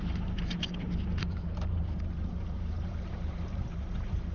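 Boat outboard motor running steadily at low, putting speed: a constant low hum. During the first two seconds, sharp clicks and knocks from the camera being handled and turned around.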